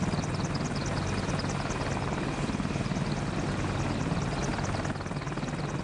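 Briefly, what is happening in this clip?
AH-64 Apache helicopter on the ground with its twin turboshaft engines running and main rotor turning: a steady turbine whine and rotor thrum with a fast, fine chopping from the blades.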